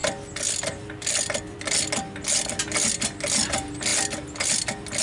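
Hand socket ratchet clicking in quick short strokes, about two to three strokes a second, as a lug nut is run down a 1/2-inch-20 wheel stud.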